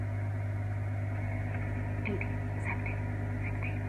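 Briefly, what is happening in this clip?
Steady low electric hum of a kitchen appliance running.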